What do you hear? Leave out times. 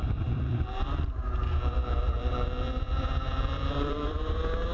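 A TaG Senior kart's 125cc two-stroke engine running at race pace, close on the onboard camera: its pitch climbs steadily on the straights and drops sharply as the kart slows.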